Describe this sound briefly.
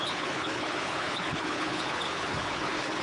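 Dry-erase marker squeaking on a whiteboard in short, high chirps as words are written, over steady room noise.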